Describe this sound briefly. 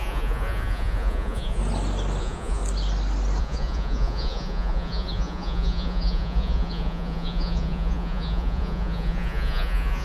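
Steady low hum of a tourist boat's motor running.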